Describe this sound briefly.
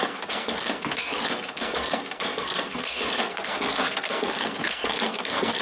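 Antique Schleicher Schumm inverted vertical Otto gas engine running steadily, its valve gear and igniter making a rapid, even mechanical clatter with an occasional louder knock. It is running well.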